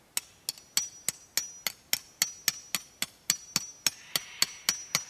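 A hammer driving a metal tent peg into the ground: a rapid, steady run of strikes, about three and a half a second, with a high metallic ring.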